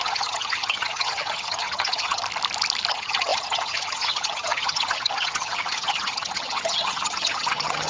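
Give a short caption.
Tiered garden fountain running: water spilling from the upper bowl into the basin, a steady trickling splash.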